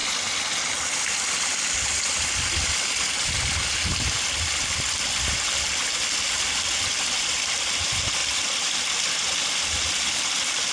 Sound effects > Natural elements and explosions
Fram a medium size stream in Hvalvik, Faroe Islands. Recorded with Samsung phone.
water, creek, Stream